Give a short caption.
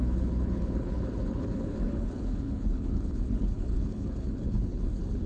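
Car engine heard from inside the cabin, idling steadily while stopped.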